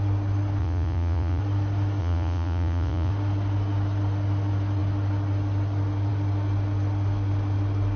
Foley, Street, Ventilation, Hum
Ambience, Background, Foley, Hum, Recording, Street, Vent